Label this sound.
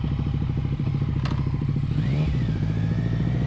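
motorcycle engine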